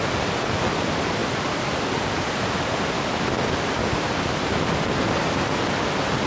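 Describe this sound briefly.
Steady hiss of rain falling on a wet street.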